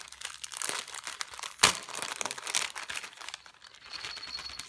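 Tissue paper and a clear plastic wrapper crinkling and tearing as a mail package is opened by hand, with one sharp snap about one and a half seconds in and quieter rustling after.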